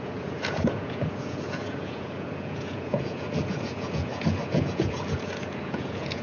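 Dip pen nib scratching across drawing paper in quick, light strokes while inking a manga page, with a few soft taps of the pen. The strokes come thick and fast in the second half.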